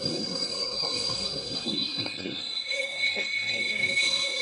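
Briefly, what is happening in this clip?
GO Transit bilevel commuter train pulling into the station.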